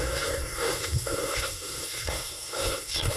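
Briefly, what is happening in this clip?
A person breathing hard while walking uphill through grass.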